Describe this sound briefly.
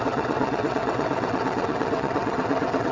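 Singer electric sewing machine running steadily, stitching a seam through ripstop nylon.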